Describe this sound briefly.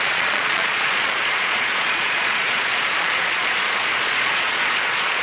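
Studio audience applauding: a long, steady, loud ovation.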